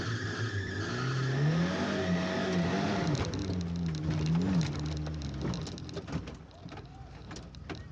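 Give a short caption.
Off-road 4x4's engine revving hard in the cab, the revs rising and falling again and again as it struggles up a steep muddy slope.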